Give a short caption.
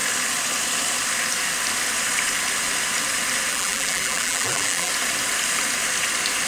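Steady stream of running water pouring onto a pet rat's back and splashing into a tub.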